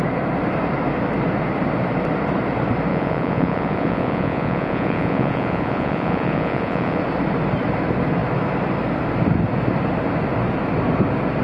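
A large cruise ship's thrusters running steadily as it manoeuvres off the pier: a continuous rumble and rush of churned water, with no break.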